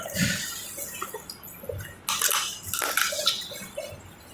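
Close-up eating sounds from a seafood boil: wet chewing and squishing as crab and shellfish are eaten by hand, with a few sharp cracks of shell being pulled apart, a little after two seconds in and again at three seconds.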